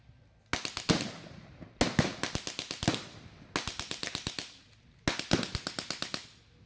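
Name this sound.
machine gun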